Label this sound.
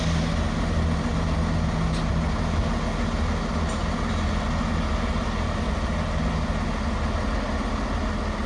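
diesel train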